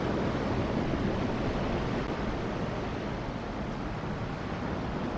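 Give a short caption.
Surf breaking on the beach below, with wind on the microphone: an even, steady rush.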